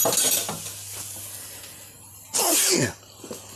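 A person sneezing loudly about two and a half seconds in, with a falling sweep of pitch, after a shorter sharp burst right at the start. The sneezing is set off by the pungent fumes of belacan (shrimp paste) frying in the wok.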